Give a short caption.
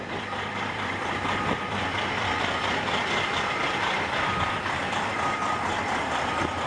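Detroit Diesel Series 60 12.7-litre straight-six turbo diesel of a 2001 Freightliner Century semi tractor running steadily.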